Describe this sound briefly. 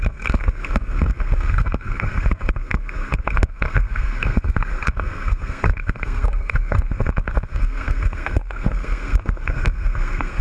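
Dirt bike engine running steadily under way, heard from a helmet-mounted camera, with wind buffeting and crackling on the microphone throughout.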